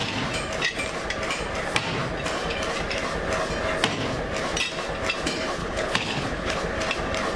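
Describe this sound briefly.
Narrow-peened hand hammer striking a steel leaf on a square steel block.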